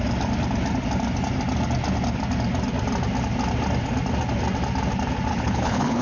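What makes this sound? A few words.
truck engine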